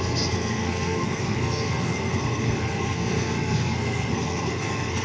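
Volkswagen's rear electric parking brake caliper motors running steadily with a constant whine, driving the spindles out to close the calipers.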